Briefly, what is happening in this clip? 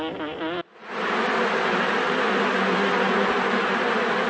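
Honey bees buzzing: a close, pitched buzz that wavers in pitch and loudness.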